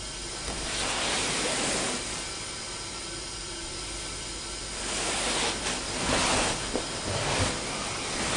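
Kimono and hakama cloth rustling twice, about a second in and again from about five to seven seconds, as the wearer rises from a bow and then leans forward to turn, over a steady faint hiss. A few soft low thuds come near the end.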